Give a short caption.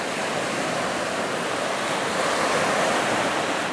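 Surf breaking and washing through the shallows.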